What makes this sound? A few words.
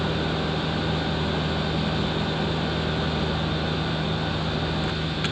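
hum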